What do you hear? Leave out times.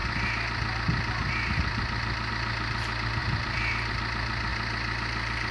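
A steady low mechanical hum, like an engine idling.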